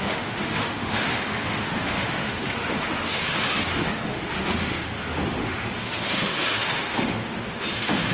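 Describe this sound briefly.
Freight train cars rolling past at close range: a continuous rumble and clatter of steel wheels on rail, with scattered knocks and a few brief stretches of louder high-pitched wheel noise.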